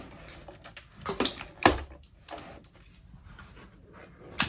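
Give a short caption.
Hard plastic parts and the power cord of a Shark NV380 upright vacuum being handled during assembly.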